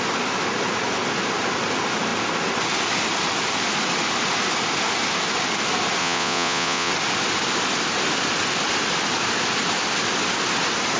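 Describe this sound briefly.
Loud, steady rush of white water pouring over small rocky cascades and waterfalls.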